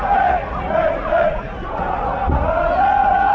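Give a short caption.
Football crowd and players shouting over one another, several raised voices overlapping with some long drawn-out calls.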